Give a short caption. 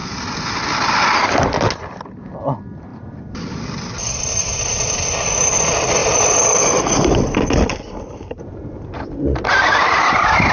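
Axial Wraith RC buggy's brushless electric motor whining as it drives through snow, the pitch rising and falling with the throttle.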